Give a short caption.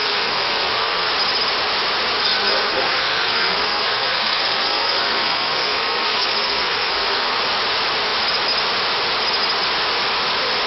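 Honeybees buzzing around an open hive, a steady hum throughout.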